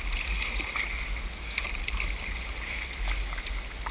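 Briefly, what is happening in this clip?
Kayak paddle blades dipping and pulling through the water in a steady rhythm of strokes, each with a splash and swish, and water washing along the hull, over a low steady rumble.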